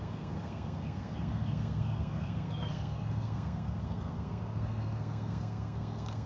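A steady low hum with a few faint bird chirps over it.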